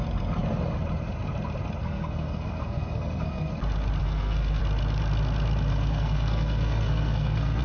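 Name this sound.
combine harvester engine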